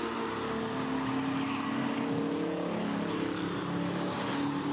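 Engines of several racing sport trucks running hard together in a tight pack, several engine notes heard at once, some dropping in pitch about halfway through.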